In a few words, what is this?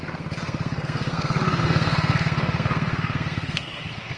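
motorcycle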